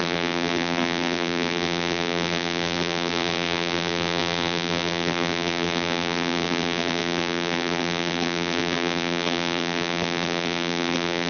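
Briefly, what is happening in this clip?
Water rushing and churning through the hatchery's fish ladder: a steady, even roar of turbulent water with no breaks.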